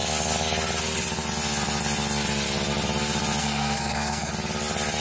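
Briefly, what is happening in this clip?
Backpack brush cutter's small petrol engine running steadily at cutting speed, its pitch wavering slightly up and down as the head swings through dense weeds.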